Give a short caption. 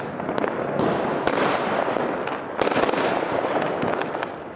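Fireworks going off in quick succession.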